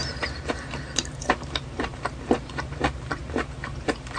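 Wet mouth clicks and lip smacks as a person sucks and chews a live octopus tentacle at the lips: a quick, irregular run of short sharp clicks.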